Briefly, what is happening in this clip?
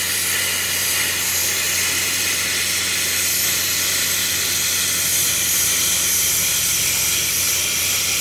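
Tenya CUT 50 plasma cutter's arc cutting a long straight line through 6 mm steel plate: a loud, steady hiss of the plasma jet with a low, even hum beneath it.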